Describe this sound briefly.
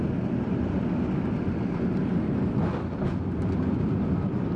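Boeing 787 cabin noise during the landing rollout: a steady, loud rumble of the engines, air and wheels on the runway.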